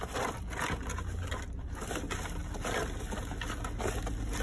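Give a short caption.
Cardboard and clear plastic packaging of a figure box crunching and crackling under sneakers as it is stamped on and ground underfoot. The crunches come irregularly, with a few brief pauses.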